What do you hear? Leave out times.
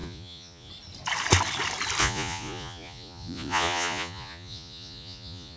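Pond water splashing and sloshing in four short bursts as a person moves chest-deep through it working a net.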